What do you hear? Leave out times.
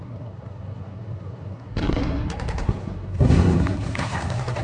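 Gunfire on a firing range, single shots and bursts, in two runs.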